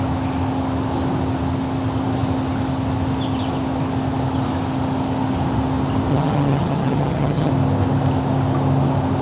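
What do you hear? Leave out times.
Backyard ambience: a steady low hum under faint, regular high-pitched insect chirping.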